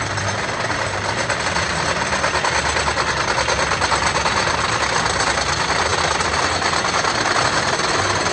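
Wooden roller coaster train being hauled up the lift hill: a steady, rapid mechanical clatter of the lift chain and anti-rollback ratchet.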